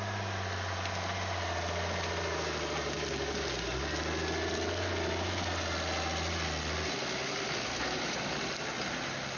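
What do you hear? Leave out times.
Engine of a modified off-road Jeep crawling over rocks, holding low steady revs in long pulls with short breaks and one quick rise.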